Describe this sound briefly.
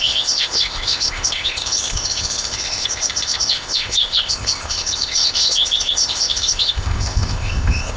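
Domestic canary singing long runs of rapid, high trills and chirps in three stretches.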